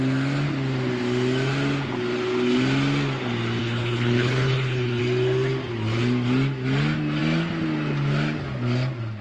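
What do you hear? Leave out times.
Nissan Patrol 4WD engines revving up and down as the vehicles drive through deep mud ruts.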